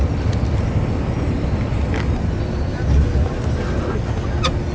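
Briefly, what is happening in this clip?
Engine and tyre rumble heard from inside a coach travelling at motorway speed, steady throughout.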